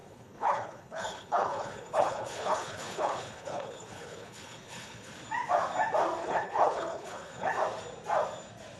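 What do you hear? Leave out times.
Shelter dogs barking in repeated short bursts.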